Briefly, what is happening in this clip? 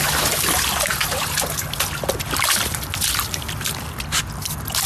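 Water poured from a bucket, splashing over raw chicken pieces in a plastic bowl as they are washed.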